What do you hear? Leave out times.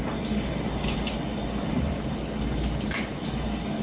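Kitchen faucet running a steady thin stream into a sink, with scattered small clicks and splashes from a wet bird being handled under it.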